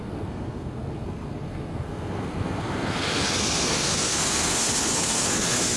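Sea surf churning against shoreline rocks. About halfway through, a wave builds into a loud hissing wash of foam that breaks over the rocks near the end.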